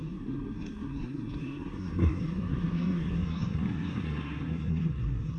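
A low, steady engine-like hum, such as passing or distant traffic, with one light knock a little over one and a half seconds in.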